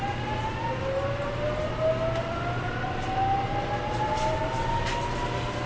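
Toshiba GTO VVVF inverter of a JR Kyushu 813 series 200 subseries train whining in slowly rising tones as the train accelerates, the pitch dropping back and climbing again about half a second in. Under it runs the steady rumble of the running train.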